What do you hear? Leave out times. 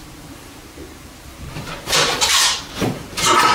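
Metal tools handled at a bench vise.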